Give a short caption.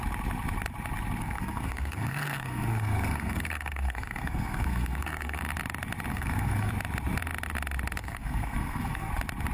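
Motorcycle engine running under way on a dirt and gravel road, with steady wind and road noise.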